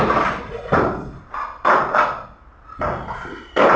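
Laminated wooden cabinet panels knocking and clattering as they are handled and set down on a hard floor: a few sharp knocks roughly a second apart, the loudest near the end.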